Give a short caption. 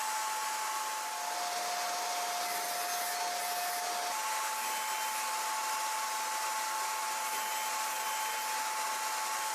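Table saw running with a steady motor whine while small wooden blocks are pushed through on a sled to cut notches.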